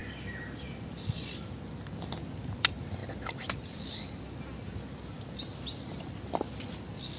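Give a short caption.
Marinated chicken being pressed by hand into a hollow green bamboo tube: faint handling sounds with a few sharp clicks. Occasional bird chirps in a quiet outdoor background.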